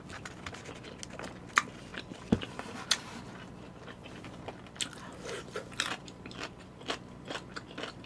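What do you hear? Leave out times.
A person chewing food with many small crunches and clicks.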